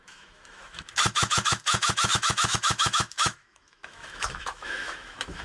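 ICS PAR MKIII electric airsoft rifle firing a rapid string of about twenty shots, roughly nine a second, with the gearbox motor whirring under each shot, for about two seconds starting just over half a second in.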